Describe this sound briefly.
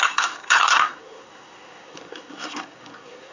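Pens rattling and clattering inside a clear plastic pen case as it is picked up and rummaged through.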